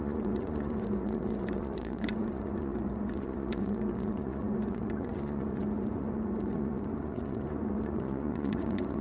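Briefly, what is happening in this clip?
Expedition vehicle driving on a rough gravel track: steady engine drone and tyre rumble.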